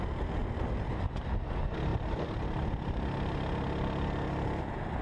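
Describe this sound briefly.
Onboard sound of a Sodi racing kart's engine running hard around the track, its pitch rising and falling with the throttle through the corners.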